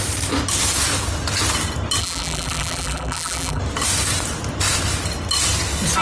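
A metal spoon stirring crisp fried kara boondi with peanuts and cashews in a glass bowl: a dry rustling of the crunchy mix with a few clinks of the spoon on the glass.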